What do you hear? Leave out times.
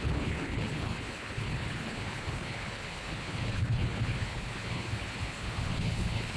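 Heavy rain pouring down steadily.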